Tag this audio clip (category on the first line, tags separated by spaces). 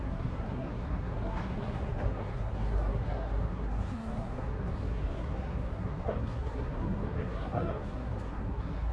Soundscapes > Urban
Jardins People Quiet Montbau Nature